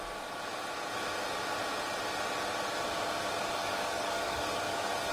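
A steady fan-like whir and hiss, with faint steady hum tones underneath, holding an even level throughout.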